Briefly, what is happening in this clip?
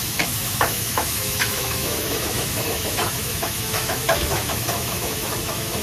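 Commercial wok station running: a steady hiss and hum from the gas burner and range, with frequent clinks and knocks of metal utensils against the wok and pans as food is stirred and fried.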